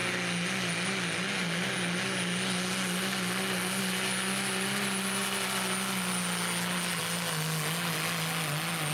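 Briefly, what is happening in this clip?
Turbocharged diesel engine of a Dodge Ram pickup at full throttle, dragging a weighted pulling sled.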